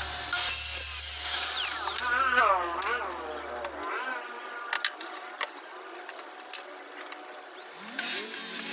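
Circular saw on a guide rail spinning up to a steady high whine, making a short cut through laminated board, then winding down. Near the end a power tool spins up to the same kind of whine again.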